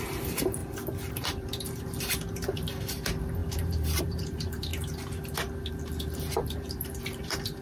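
Round cardstock fortune cards being flipped over and set down on a cloth-covered table: light, short taps and clicks about once a second, over a faint steady hum.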